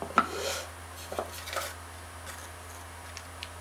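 A cherry burl lid being slid open in its grooves on a small thermally modified ash box: a few light wooden taps and soft rubbing in the first two seconds, then two faint ticks near the end.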